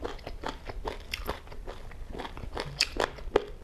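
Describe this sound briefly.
Chicken feet being bitten and chewed, a steady run of small crunches and clicks, busier in a few stretches.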